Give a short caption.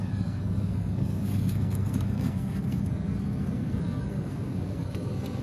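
Steady low hum of a supermarket interior as someone walks through it.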